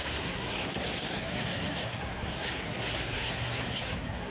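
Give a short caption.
Nylon tent fabric rustling and crinkling in short bursts as the door panel is handled, over a steady low hum.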